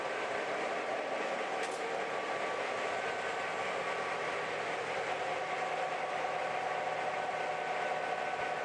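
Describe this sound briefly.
EMD 567-series V16 two-stroke diesel engine of a MÁV M61 NOHAB locomotive running steadily, heard from inside its engine room, with several steady whining tones over the engine noise.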